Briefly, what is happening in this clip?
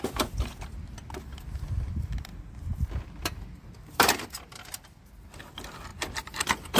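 Scrap metal and plastic power tools, motors and cables clattering and clinking as they are shifted by hand in a scrap heap, in irregular bursts of knocks and rattles.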